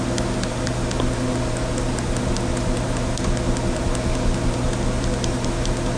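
Steady low background hum, with faint scattered small ticks as a clay-shaper tool presses and smooths a strip of green stuff putty on a cutting mat.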